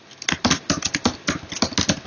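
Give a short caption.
Typing on a laptop keyboard. A few scattered key taps come first.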